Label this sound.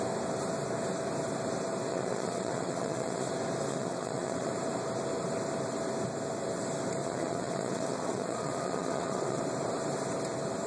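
machinery hum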